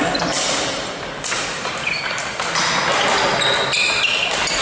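Ball hockey play on an indoor court: sticks and ball knocking, with short high squeaks scattered through it, echoing in a large hall.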